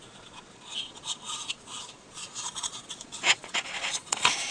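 Handling noise from a small model locomotive and its card packaging being moved about by hand: soft rubbing and scraping, with sharper scraping clicks about three and a half seconds in and again a second later.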